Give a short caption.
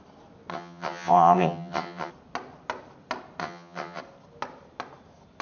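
Marker pen writing on a board.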